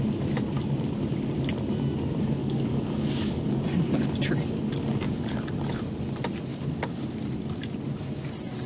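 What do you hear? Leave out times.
Inside a moving 2010 Subaru Forester: the steady low hum of the engine and tyres at low speed.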